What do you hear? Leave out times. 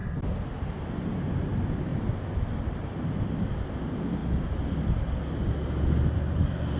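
Toyota LandCruiser 79 series V8 turbo-diesel running as it tows a caravan.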